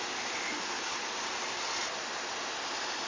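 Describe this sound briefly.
Metal shaping of a brass knife guard in several takes: a loud stretch of cutting noise.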